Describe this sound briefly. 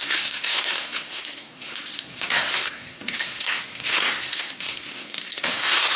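Plastic wrap and foam packing sheets crinkling and rustling as they are pulled off a tabletop in its cardboard box.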